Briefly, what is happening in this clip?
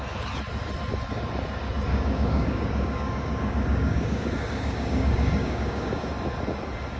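Freight train of tank cars rolling past.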